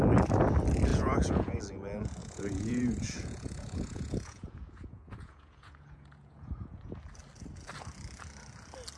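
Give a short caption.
Outdoor handheld recording noise.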